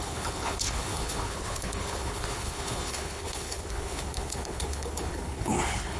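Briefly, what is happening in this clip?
Scattered light metallic clicks and taps of hand tools and engine fittings being handled.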